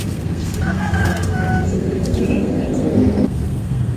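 Birds calling: a few short, high chirps and brief held notes over a low, steady drone.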